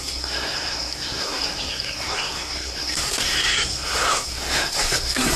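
Crickets trilling steadily as a high, even background. A single sharp click comes about three and a half seconds in, followed by a few faint scuffs near the end.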